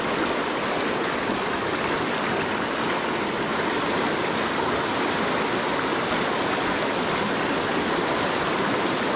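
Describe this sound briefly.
A rain-swollen river rushing steadily with a strong current.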